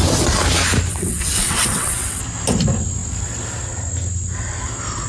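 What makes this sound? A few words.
tools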